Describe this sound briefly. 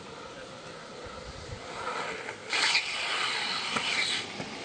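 Longboard wheels rolling on asphalt.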